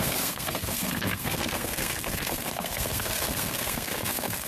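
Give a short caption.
Plastic shopping bag rustling and crinkling continuously as packs of baby wipes are dug out of it.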